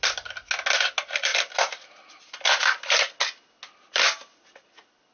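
Short plastic clicks and clatter from a clear plastic toy foam blaster being loaded and worked by hand, a dozen or so separate clicks with a sharper one near the end.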